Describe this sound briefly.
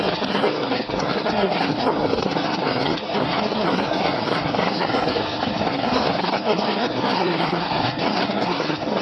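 The 12.5 hp Briggs & Stratton engine of a riding lawn mower running steadily as the mower is driven along.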